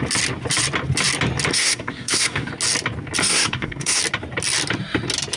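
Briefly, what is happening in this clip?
Ratchet wrench clicking as a bolt is turned with a socket, in runs of quick strokes broken by short pauses.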